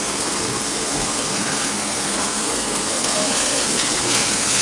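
Chopped onion, spring onion and tomato sizzling steadily in hot oil in a frying pan on a high flame, growing a little louder near the end.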